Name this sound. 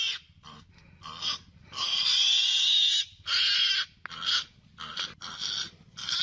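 animal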